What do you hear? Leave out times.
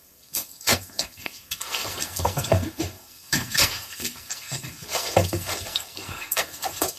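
A string of sharp knocks and clicks with soft rustling handling noise between them.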